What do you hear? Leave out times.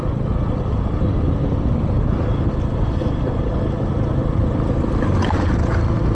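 A vehicle driving slowly over a rough gravel road: a steady low engine and road rumble.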